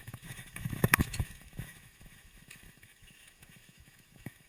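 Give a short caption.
Mountain bike riding down a rough dirt trail.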